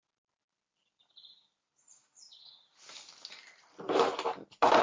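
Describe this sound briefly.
Sheets of kraft card being handled and clipped together with binder clips.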